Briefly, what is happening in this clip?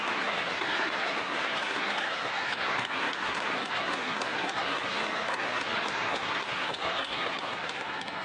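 A congregation applauding steadily in a church.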